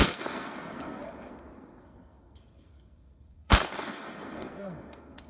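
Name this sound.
shotgun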